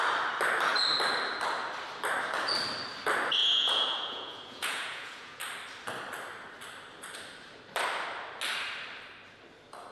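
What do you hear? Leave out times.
Table tennis rallies: the plastic ball clicking in quick alternation off rubber paddles and the table, with a short echo after each hit. Several rallies are separated by brief lulls between points.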